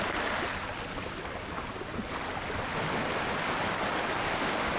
Soundscapes > Nature
Tingloy lagoon atmosphere. I made this recording in the morning, at a place called The Lagoon by the inhabitants, on the western coast of Tingloy, a small island in Batangas Province, in the Philippines. One can hear gentle waves and wavelets lapping the rocky coast, while some fishermen using small motorboats (outrigger canoes called Bangka) will approach at #5:30, and pass by in front of me a few seconds later. Recorded in August 2025 with a Zoom H5studio (built-in XY microphones). Fade in/out applied in Audacity.